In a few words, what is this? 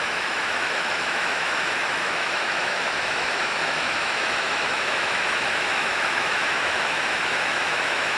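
waterfall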